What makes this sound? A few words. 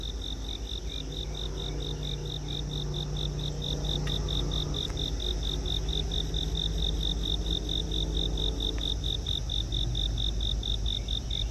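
cricket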